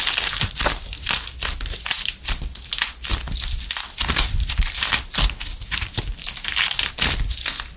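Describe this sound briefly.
Plaster clay squeezed, kneaded and pulled apart by hand, giving dense, irregular crackling and crunching as it breaks up.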